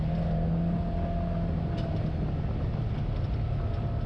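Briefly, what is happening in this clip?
Polaris General UTV's engine running under way, its revs rising and falling several times.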